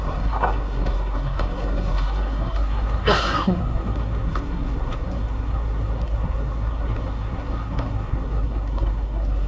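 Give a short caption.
A vehicle's engine running steadily at low speed on a rough dirt road, with scattered knocks and rattles from the bumps.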